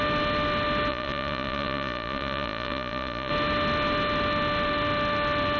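Electric motor of a Striker RC model plane whining at a steady pitch under constant throttle, over a loud rush of air, heard from a camera mounted on the plane.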